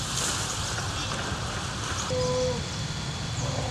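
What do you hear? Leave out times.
Steady low rumble of city traffic.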